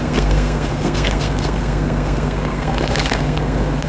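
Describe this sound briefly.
Hands handling a leather sneaker close to the microphone: scattered light taps and rustles.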